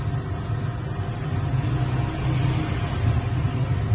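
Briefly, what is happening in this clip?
Two-group commercial espresso machine's pump running with a steady hum while water pours from both group heads, with no portafilters fitted, into the drip tray.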